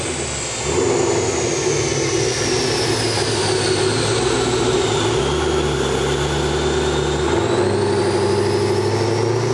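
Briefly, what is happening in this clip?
Twin-turbo 6-litre V8 of a Holden VE Commodore Berlina, fitted with twin Garrett GT2876R turbochargers, running on a chassis dyno.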